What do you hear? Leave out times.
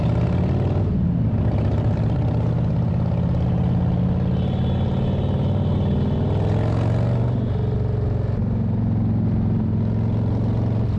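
Harley-Davidson V-twin motorcycle engines running.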